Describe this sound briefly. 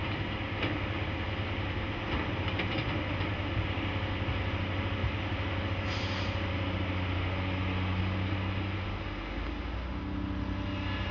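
Diesel engines of heavy construction machinery, an excavator and a Caterpillar crawler dozer, running steadily.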